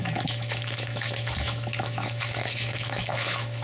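Pug eagerly licking a Churu lickable treat from its squeeze packet: a quick, irregular run of smacking licks and crinkly clicks.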